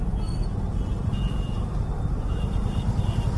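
Motorcycle engine running at low speed in slow traffic, a steady low rumble heard from the rider's seat. A few faint short beeps sound in the background.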